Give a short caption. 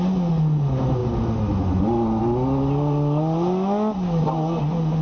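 Renault 5 Turbo's turbocharged four-cylinder engine at full rally pace, heard from inside the cabin, its revs rising and falling through the gears.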